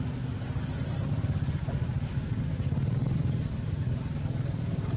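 Steady low hum of a motor vehicle engine running, growing a little louder about one and a half seconds in.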